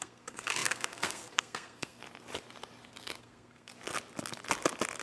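A large sheet of vinyl car wrap crinkling and crackling as it is handled and draped over a pipe frame. The crackles come irregularly, thinning out in the middle and picking up again near the end.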